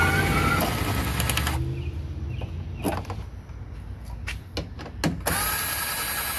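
Cordless drill spinning a 10 mm socket on an extension bar, backing out the bolts that hold a pickup's factory headlight. It runs twice: for about two seconds at the start, and again for about a second and a half from about five and a half seconds in. A few light clicks and clinks of metal come between the runs.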